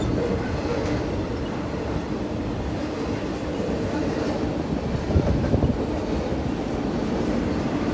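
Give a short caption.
Norfolk Southern intermodal freight train passing.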